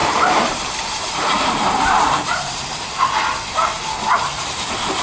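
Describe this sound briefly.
Water hissing from a garden-hose spray nozzle at light pressure, spattering onto a mud-caked ATV's engine and frame.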